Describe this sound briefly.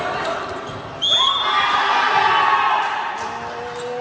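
Volleyball play in a large sports hall: players and spectators shouting and cheering in loud bursts, with sharp thuds of the ball being struck and bouncing.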